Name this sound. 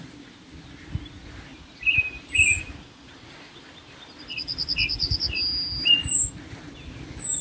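songbird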